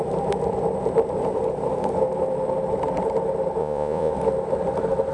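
Xiaomi Mijia M365 electric scooter riding at about 20–25 km/h on a wet street: a steady whirring hum from the motor and tyres, with a few small rattling clicks.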